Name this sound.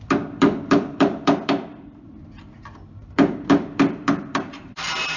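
hammer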